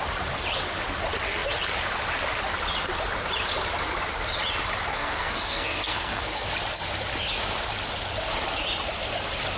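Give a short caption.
Shallow creek water running over gravel, a steady faint rushing hiss.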